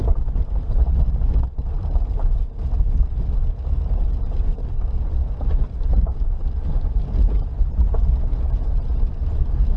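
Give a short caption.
Suzuki Jimny Sierra JB43 driving along a gravel road: a steady low rumble of its engine and tyres on the gravel, with scattered clicks and knocks from stones and rattles.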